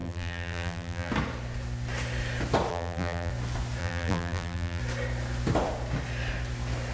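A steady low hum, with irregular soft thumps and taps of shoes and knees landing on foam floor mats as two people step back into crossover lunges, about one every second.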